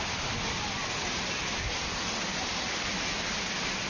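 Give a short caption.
Small waterfall cascading down rock steps: a loud, steady rush of falling water.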